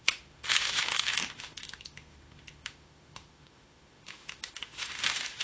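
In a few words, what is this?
wrapper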